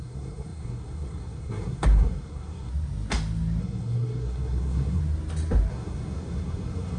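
Three sharp knocks, the first and loudest about two seconds in, the next about a second later and the last near the end, over a low steady rumble.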